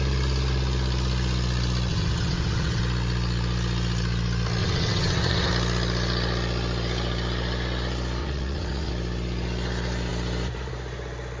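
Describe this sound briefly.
Massey Ferguson tractor's diesel engine labouring under heavy load as it drags a disc harrow through soft soil.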